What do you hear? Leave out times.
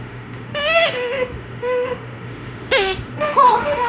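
A young child's high-pitched squeals and giggles in short bursts, several times, falling in pitch.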